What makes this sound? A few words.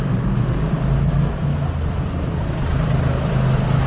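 engine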